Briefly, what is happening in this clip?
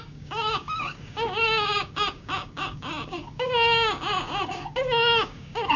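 Newborn baby crying.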